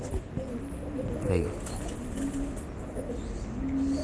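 Domestic pigeons cooing, a series of low, rolling coos one after another.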